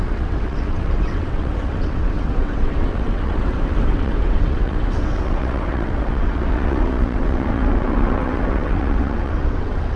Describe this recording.
At a small river nearby an old bridge. The sound of ducks on the water and motor sounds from a boat and a plane in the distance. international city scapes - topographic field recordings and social ambiences